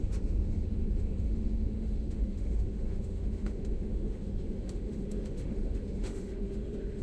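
Airbus A320-family airliner rolling out on the runway after landing, heard inside the cabin: a loud, steady deep rumble of engines and wheels, with a few faint light clicks.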